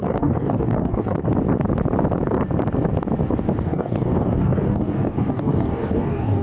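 Heavy wind buffeting on the microphone of a camera in a moving car, over a low drone of engines and tyres on the track. A faint engine note comes through about five and a half seconds in.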